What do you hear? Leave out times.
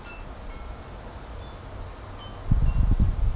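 Chimes tinkling lightly, with short high notes scattered irregularly.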